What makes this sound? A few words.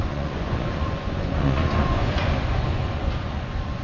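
reversing alarm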